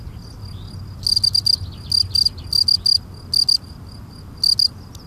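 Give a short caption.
European field cricket (Gryllus campestris) singing.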